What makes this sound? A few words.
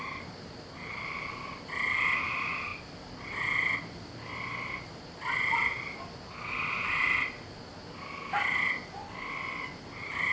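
frog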